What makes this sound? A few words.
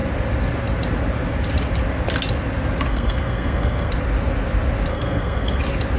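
clicks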